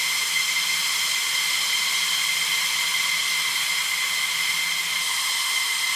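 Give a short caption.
F-15E Strike Eagle jet engines running at ground idle: a steady high-pitched whine of several tones over a rushing hiss.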